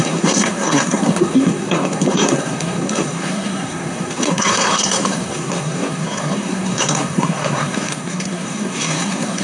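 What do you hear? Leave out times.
Clinks and knocks of metal parts being handled while a 36-inch unicycle's frame is fitted onto the wheel.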